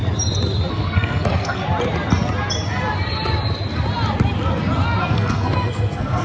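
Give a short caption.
Basketball dribbled and bouncing on a hardwood gym floor during a youth game, with shouting voices and short squeaks echoing in the large hall.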